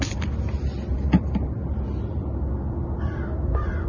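Trigger spray bottle spritzing soapy water onto a tire tread a few times in the first second and a half, then a bird calling twice near the end, over a steady low rumble.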